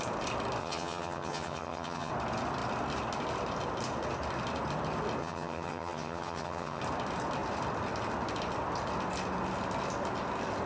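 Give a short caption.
Steady outdoor background noise with faint scattered ticks.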